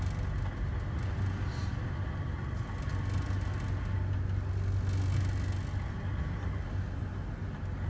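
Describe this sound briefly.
Sengkang LRT train running: a steady low rumble that swells and eases a little, with a faint thin whine above it.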